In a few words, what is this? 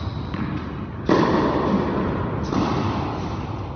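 tennis ball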